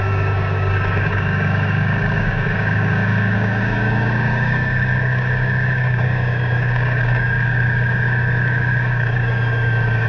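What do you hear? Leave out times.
Motus 1650 cc Baby Block V4 motorcycle engine running on steady throttle at road speed.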